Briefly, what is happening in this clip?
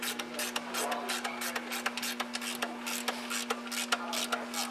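Ratchet wrench clicking rapidly as it is worked back and forth on an alternator pulley nut, with a steady hum underneath.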